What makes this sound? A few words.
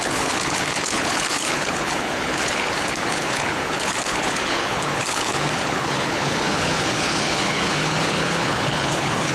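plastic bag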